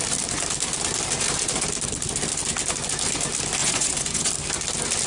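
A fishing boat's engine running steadily under a constant rush of wind and sea, with scattered short knocks.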